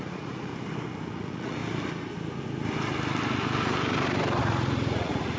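A vehicle engine running in the background, swelling to its loudest about four seconds in, then easing off.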